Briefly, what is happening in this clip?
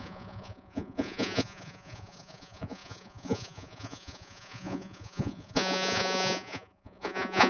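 A cordless drill running in short bursts, boring into the sheet-steel body of a filing cabinet, with knocks and scrapes of metal in between; the pieces are cut one after another.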